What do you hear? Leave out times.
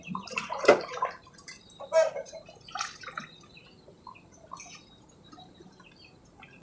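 Pond water splashing and sloshing as a large hooked patin (pangasius catfish) thrashes at the surface beside the landing net, in several irregular bursts.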